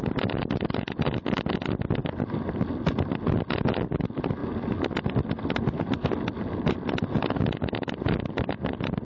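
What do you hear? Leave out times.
DF velomobile rolling on tarmac at about 40 km/h: a steady rumble of road noise, with many small clicks and rattles all through.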